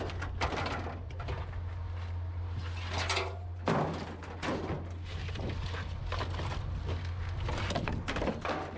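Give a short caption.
Scrap sheet metal and debris being handled in a pickup truck bed, with irregular scraping, clanking and thuds as pieces are dragged and tossed. A steady low hum runs underneath.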